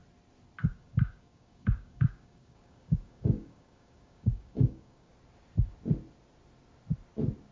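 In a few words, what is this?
heartbeat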